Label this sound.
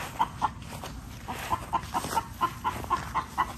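chicken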